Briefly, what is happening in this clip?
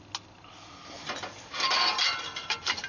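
A sheet-metal shield being worked loose and lifted off a hybrid battery pack by gloved hands: an irregular run of light metallic clinks, knocks and scrapes.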